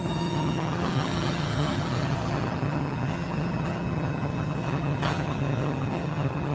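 Bombardier R142 subway train pulling out of the station, its cars rumbling along the rails with a high, steady whine above the rumble.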